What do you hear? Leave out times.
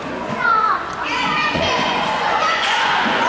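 Children shouting and calling out during an indoor soccer game, the voices ringing around a gymnasium.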